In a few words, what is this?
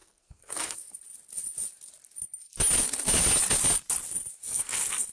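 coins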